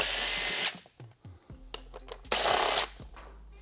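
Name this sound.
drill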